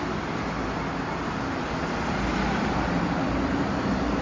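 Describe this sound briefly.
Steady outdoor traffic noise, with vehicle engines running and passing and the low engine hum swelling at times.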